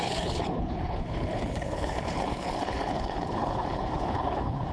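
Longboard urethane wheels rolling fast over rough asphalt, a steady rumble with wind buffeting the microphone; a brighter hiss for the first half second or so.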